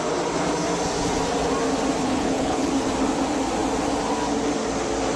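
The V8 engines of a pack of NASCAR stock cars running at full throttle as the field accelerates away on a restart: a loud, steady, unbroken roar.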